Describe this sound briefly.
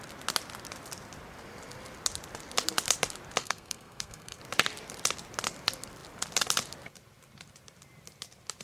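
Wood campfire crackling with many sharp pops.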